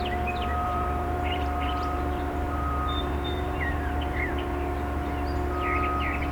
Sound effects > Other mechanisms, engines, machines
A Spring Day With Machinery and Birds In A Residential Neighborhood-001
This is part 1 of a 3 part field recording taken one spring day in the neighborhood. This first half features an outdoor machine of some sort when they working on the sewage lines and trees.
noise, road-work, outdoor-work, machine, outdoor-machinery, machinery, machine-noise, machines